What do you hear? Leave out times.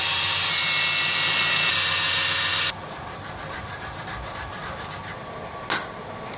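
Belt grinder running with a knife handle piece pressed against the abrasive belt: a steady, high grinding hiss with a few held tones, starting and stopping abruptly.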